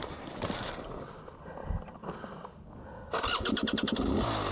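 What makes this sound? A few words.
dirt bike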